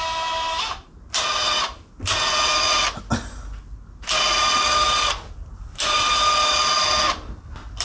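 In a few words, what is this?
electric motor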